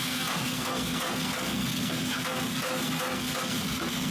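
Commercial drum coffee roaster running hot: a steady hum from its motor and fan under an even hiss, with a faint regular ticking about three times a second.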